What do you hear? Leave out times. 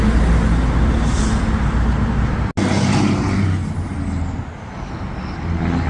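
Road traffic: trucks and cars driving past with a steady deep engine drone.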